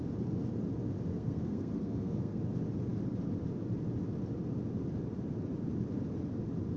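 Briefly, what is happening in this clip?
Airliner's jet engines spooling up to takeoff power and the takeoff roll, heard from inside the cabin.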